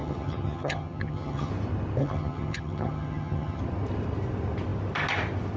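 Thick curry gravy simmering in a pan on a low flame, with a few sharp clicks and one short, louder noisy burst about four and a half seconds in.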